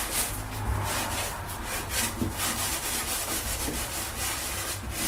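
Foam brush scrubbing encaustic wax paint across a wooden panel in quick repeated back-and-forth strokes, a soft rubbing hiss with each stroke.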